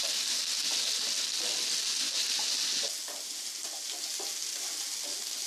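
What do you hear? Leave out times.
Diced pumpkin and onion sautéing in hot oil in a nonstick pan: a steady sizzle, with light scrapes and taps of a wooden spatula stirring the pieces.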